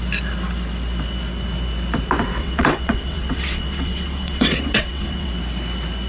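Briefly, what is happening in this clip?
Spatula clinking and scraping against a skillet as filling is scraped out of it.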